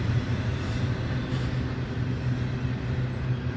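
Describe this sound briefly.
Double-stack intermodal well cars of a freight train rolling past: a steady low rumble of steel wheels on rail.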